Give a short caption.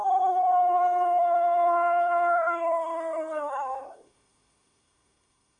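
A dog howling.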